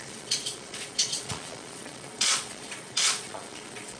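Stuffed toys and clothing being handled and shifted on a table: a few short rustles, the two loudest about two and a half and three seconds in.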